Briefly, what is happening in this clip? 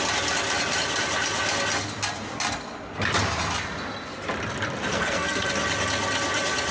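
LW 25/80 fully automatic chain link fence machine running, a steady mechanical whirr with a high hum as it twists wire into a spiral.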